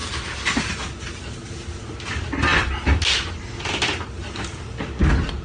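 Kitchen handling noises: a few short rustles and knocks about two and a half to three and a half seconds in, then a dull thump like a cupboard or door shutting.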